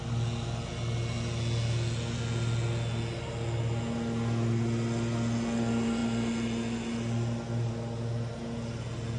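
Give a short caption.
Small petrol engines running steadily: a backpack leaf blower close by with its rushing air, and a stand-on mower's engine working across the lawn.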